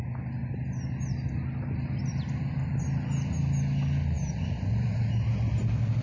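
A motor engine running with a steady low hum that shifts a little in pitch and grows louder about halfway through. Small birds chirp briefly, high over it, several times.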